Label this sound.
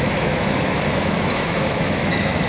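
sewing machine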